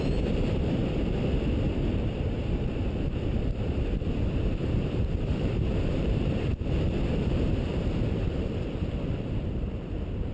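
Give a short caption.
Steady low rumble of wind rushing over the microphone in gliding flight.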